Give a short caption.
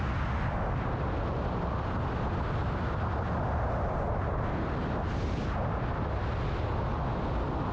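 Wind rushing over a GoPro microphone during wingsuit flight: a loud, steady roar of airflow.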